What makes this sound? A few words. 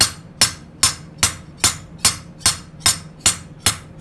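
hammer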